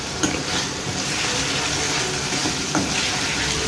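Masala paste sizzling in hot mustard oil in a kadai as a spatula stirs it through, a steady frying hiss. Sautéing of onion, tomato, ginger, garlic and dried chilli paste, with two sharp clicks of the spatula against the pan, about half a second in and near three seconds.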